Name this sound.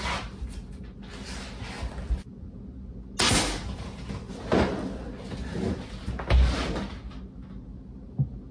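cabinet frame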